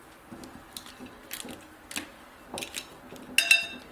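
A metal flower cookie cutter being pushed down through a slice of pineapple in a glass bowl: scattered small clicks and knocks, then a brief ringing clink of metal against the glass near the end.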